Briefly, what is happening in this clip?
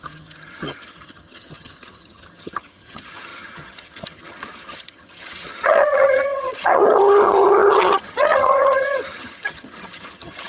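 Ariégeois hound giving voice.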